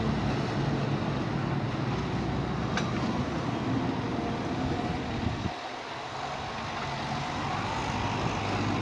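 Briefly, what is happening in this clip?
Cargo-handling machinery running.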